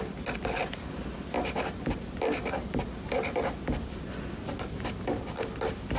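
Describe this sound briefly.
Green felt-tip pen writing on a paper worksheet.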